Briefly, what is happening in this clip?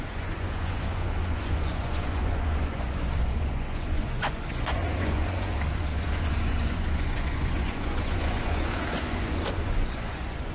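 Road traffic on a town street.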